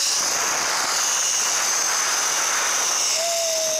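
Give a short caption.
Zipline trolley pulleys running fast along a steel cable: a loud, steady, high-pitched whir with thin whining tones.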